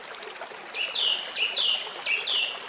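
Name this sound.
bird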